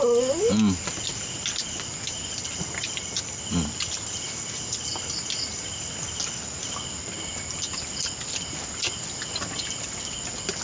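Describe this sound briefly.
Night insects chirring steadily at a high pitch.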